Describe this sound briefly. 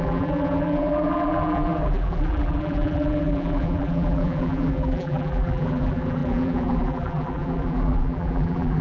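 BMW M135i's turbocharged 3.0-litre straight-six, heard from inside the cabin over steady road and tyre noise.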